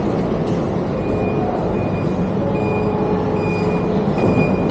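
Engine and traffic noise with a repeating short high beep, about three every two seconds, typical of a vehicle's reversing alarm, starting about a second in. A short sharp sweep of sound comes just before the end.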